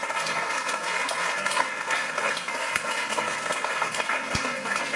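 Audience applauding, a dense steady clatter of many hands, with a few soft low thumps about three seconds in and again near the end.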